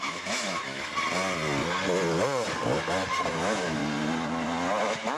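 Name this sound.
motorcycle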